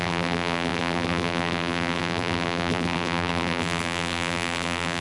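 Light, fine rain falling steadily, a soft even hiss. It gets a little louder and brighter about four seconds in.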